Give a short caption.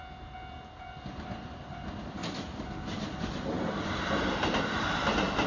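Keikyu 1000 series eight-car train passing over a level crossing, its wheels clattering rhythmically over the rail joints.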